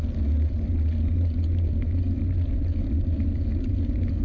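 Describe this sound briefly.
A bicycle rolling along a dirt road, heard through a handlebar-mounted camera: a steady low rumble of tyre and road vibration.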